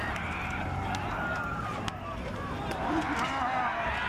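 Many voices of a gathered crowd talking and calling out at once, over a steady low rumble.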